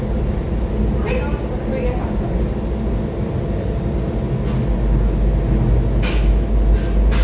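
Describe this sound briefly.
Steady low hum of room noise, with faint voices talking briefly now and then and a few light knocks.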